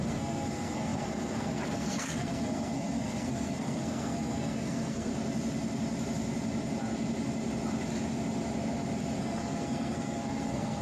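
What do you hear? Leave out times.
Kawasaki C151 metro train.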